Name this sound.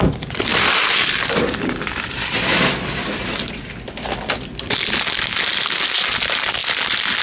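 foil wrapper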